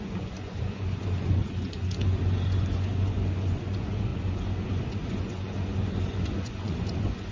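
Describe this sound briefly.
Typhoon rain and wind noise.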